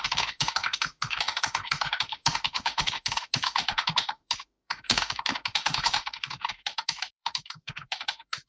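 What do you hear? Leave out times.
Typing on a computer keyboard: a few scattered keystrokes.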